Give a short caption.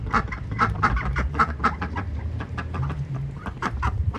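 A flock of Indian Runner ducks quacking almost without pause, with chickens calling among them.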